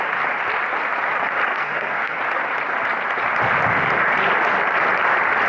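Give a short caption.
Large audience applauding steadily without a break, a sustained ovation.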